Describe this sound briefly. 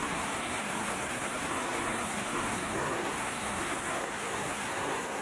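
La Fortuna waterfall's tall single drop plunging into its pool: a steady, loud, unbroken rush of falling water.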